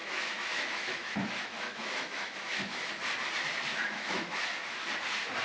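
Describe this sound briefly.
A damp cloth rag rubbing over the sanded surface of a fiberglass door in quick, repeated wiping strokes as a liquid surface-preparation cleaner is applied.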